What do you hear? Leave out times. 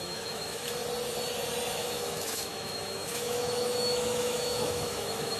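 Bissell Swivel upright vacuum cleaner running steadily on carpet as it is pushed back and forth, with a steady motor hum and a thin high whine, and a few short bursts of hiss along the way.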